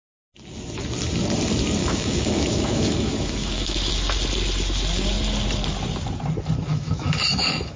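Meat sizzling and crackling in a cast-iron grill pan, with a few sharp clicks of a knife and tongs on a slate board near the end.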